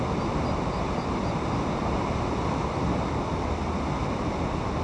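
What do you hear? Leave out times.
Steady rush of fast-flowing water churning through a channel.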